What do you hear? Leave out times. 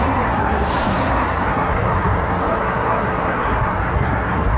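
Steady, low outdoor background noise with no distinct event.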